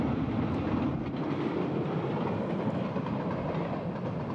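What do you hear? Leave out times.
Freight cars rolling over a steel trestle bridge: a steady rumble and clatter of wheels on rail.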